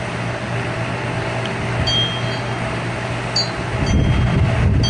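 Wind chimes tinkling a few brief times in storm wind, over steady low background noise. A louder, uneven low rumble comes in about four seconds in.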